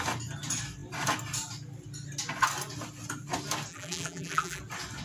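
Light metallic clicks and clinks at irregular intervals over a low steady hum, from the tensioning screws of a mechanical screen-printing mesh stretcher being turned.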